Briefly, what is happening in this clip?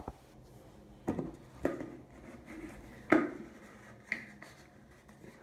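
A plastic travel tumbler being handled, its lid twisted and worked: a series of about seven sharp knocks and clicks.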